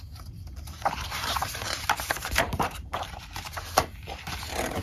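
Paper rustling as the pages of a thick game rule book are flipped, with a few short crisp page snaps.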